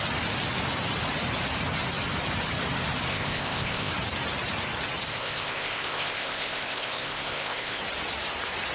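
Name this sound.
thunderstorm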